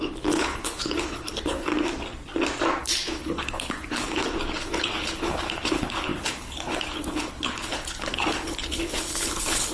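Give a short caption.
Close-miked biting and chewing of fresh grapes by two eaters: a continuous run of sharp, irregular bites and wet chewing crackles.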